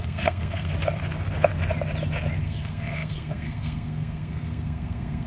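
Knife cutting through a stack of dark toasted bread: a run of crunchy crackles, with one sharp crack about one and a half seconds in.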